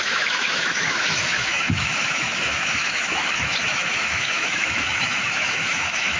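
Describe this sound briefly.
Whitewater rushing steadily through a river wave, loud and close.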